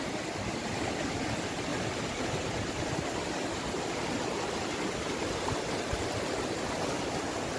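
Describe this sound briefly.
The Tumpak Sewu waterfall and its stream rushing: a loud, even roar of falling water.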